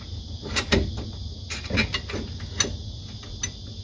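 Irregular light metallic clicks and taps as a caliper bolt is fitted loosely into the front brake caliper of a 2004 Jeep Grand Cherokee, with the caliper being worked into place over the new rotor.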